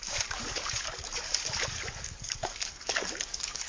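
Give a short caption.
Small splashes and sloshing water as a hooked trout thrashes at the surface and is scooped into a landing net, with many short, irregular splashy clicks.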